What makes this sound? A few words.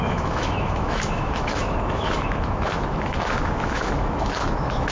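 footsteps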